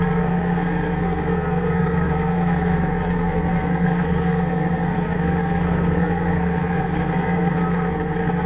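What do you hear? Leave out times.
Powered parachute's engine and propeller running steadily in flight, a loud, even drone that holds one pitch throughout, heard close up from the aircraft's frame.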